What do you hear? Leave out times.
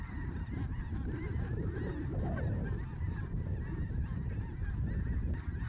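Continuous clamour of a large flock of snow geese calling overhead, many overlapping honks, over a low rumbling noise.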